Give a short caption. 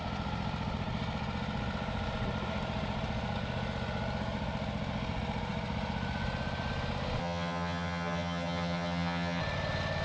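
1953 Ransomes MG6 crawler's 0.6-litre single-cylinder petrol engine running steadily with a rapid beat.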